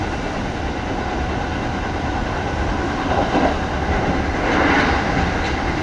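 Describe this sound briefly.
Kintetsu 1200-series electric express train running at speed, heard from inside the passenger car. There is a steady rumble of wheels on rail.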